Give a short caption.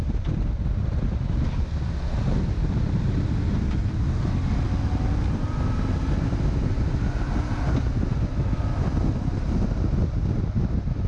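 Heavy wind rumble on the microphone of a moving motorcycle, with the BMW R1150GS's air-cooled boxer twin running underneath.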